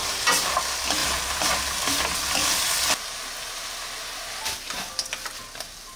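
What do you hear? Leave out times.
Lotus root slices sizzling in a syrupy glaze in a nonstick wok while being stirred with wooden spoons.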